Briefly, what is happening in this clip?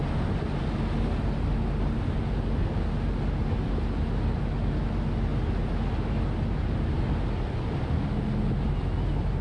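Chao Phraya express boat under way: its engine runs with a steady hum over rushing water, and wind buffets the microphone.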